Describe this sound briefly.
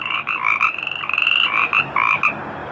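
Frogs calling.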